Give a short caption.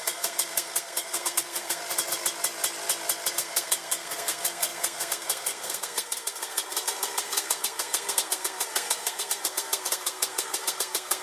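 Suzuki RM 250's single-cylinder two-stroke engine, breathing through an FMF Fatty expansion chamber and Shorty silencer, running cold at a steady idle with a fast, even crackle of firing pulses.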